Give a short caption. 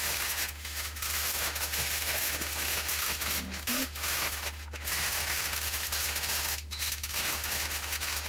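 Aluminium foil crinkling and crumpling in irregular bursts, with short pauses, as hands fold and press it around a rack of ribs.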